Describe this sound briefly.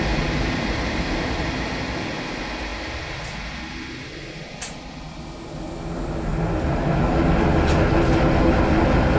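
Milling machine cutting gear teeth with a disc-shaped gear cutter, a steady mechanical running sound.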